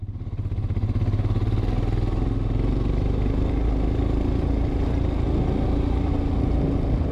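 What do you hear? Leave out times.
Motorcycle engine running steadily as the bike rides along a rough dirt track.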